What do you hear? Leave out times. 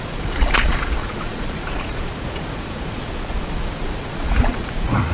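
Water splashing as a hooked largemouth bass is landed at the side of a small boat.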